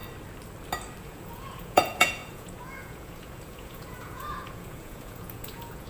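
Pieces of steamed taro cake frying in shallow oil in a pan, a steady faint sizzle. A few sharp clicks or knocks cut through it, the loudest a pair about two seconds in.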